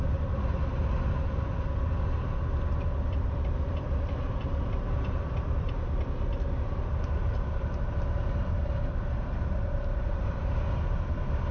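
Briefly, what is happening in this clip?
Semi truck's diesel engine and road noise while driving down the highway: a steady low drone.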